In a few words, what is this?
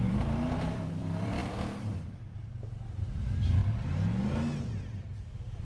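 buggy engine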